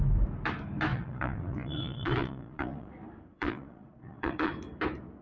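Chalk tapping and scratching on a blackboard while words are written: about ten sharp, irregular taps as the letters are stroked out.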